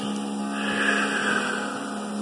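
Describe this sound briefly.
A steady low electrical hum.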